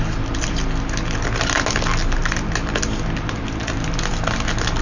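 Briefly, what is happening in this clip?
Foil baseball-card pack wrapper being torn open and crinkled by hand: a run of faint crackles and rustles.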